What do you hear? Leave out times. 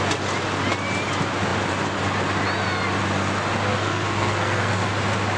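Combine harvester engines running steadily as the machines shove against one another.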